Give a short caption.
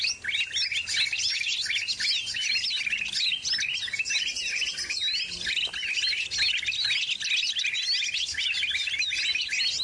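Green leafbird (cucak hijau) lure calls.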